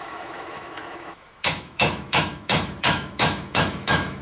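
Hammer striking a wrench set on a Mercedes W114's front brake caliper bolt: about nine sharp metal-on-metal blows at about three a second, starting about one and a half seconds in, trying to shock loose a stuck, torch-heated bolt.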